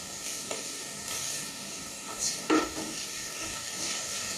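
Whole garam masala spices and cardamom sizzling steadily in oil in a pot on a gas burner, stirred with a wooden spatula, with one sharp knock of the spatula against the pot a little past halfway. The spices are being fried until they turn dark, ready for the beef.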